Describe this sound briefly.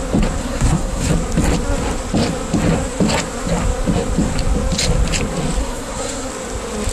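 Honeybees buzzing steadily around an open hive full of frames, with scattered short, light clicks and knocks throughout.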